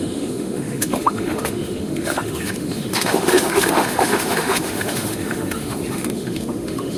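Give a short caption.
A hand splashing and churning through muddy water over a steady low rush of water, with a few light clicks of die-cast toy cars being handled.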